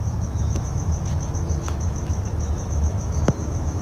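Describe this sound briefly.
Crickets chirping at night: a steady, high, finely pulsing trill throughout.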